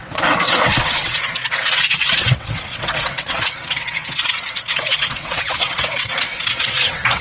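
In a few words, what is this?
seat belt and keys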